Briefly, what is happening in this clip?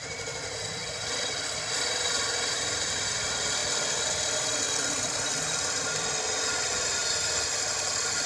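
Electric drill running steadily under load, spinning a hickory dowel through a steel dowel-sizing die, whose blade is shaving the hard wood down to ramrod size.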